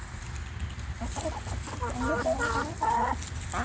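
Backyard hens clucking: a run of short, repeated calls that starts about a second in and comes thickest in the second half, over a low steady rumble.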